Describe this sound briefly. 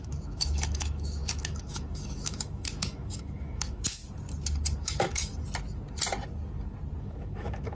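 Small hard-plastic toy parts handled and pressed together, a window grille fitted into its frame and set onto the shop's walls, giving irregular clicks and taps over a low steady hum.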